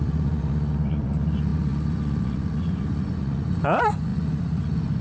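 Harley-Davidson Low Rider ST's Milwaukee-Eight 117 V-twin running steadily at low revs with a deep, pulsing rumble. About four seconds in, a brief rising vocal sound rises over it.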